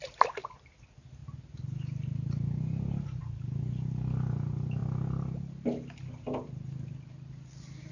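Hands groping in shallow muddy water along a weedy bank, with a few short splashes near the start and again about six seconds in. Through the middle runs a long low rumbling drone, louder than the splashes overall, with a short break about three seconds in.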